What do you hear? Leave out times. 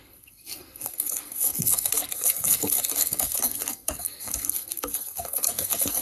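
Whisk beating a thick batter of gram flour, vinegar and spices in a glass bowl: rapid clicking and tapping against the glass.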